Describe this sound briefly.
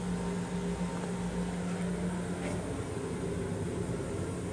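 Steady low hum of an M7 commuter railcar's ventilation system heard in its small restroom, over a low rumble.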